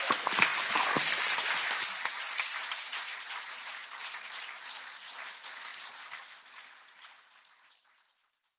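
Audience applauding, the clapping dying away gradually to nothing near the end.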